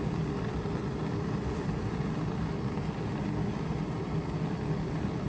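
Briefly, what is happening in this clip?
Handheld propane torch burning steadily, a constant low rushing, heating a flint point so that rubbed-on wax melts into it.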